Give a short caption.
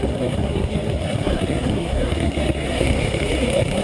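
Go-kart engine running hard through a lap, heard from a camera mounted on the kart itself, its pitch shifting a little as the kart slows for corners and speeds up again.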